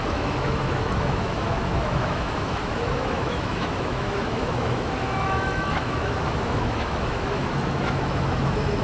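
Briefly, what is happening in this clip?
Steady rain falling on pavement over a low, continuous rumble of distant city traffic.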